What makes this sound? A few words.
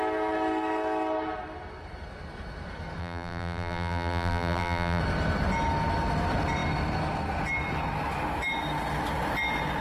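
freight train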